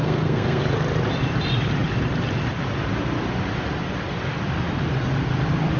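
Steady street traffic noise with a low engine hum underneath, unbroken throughout.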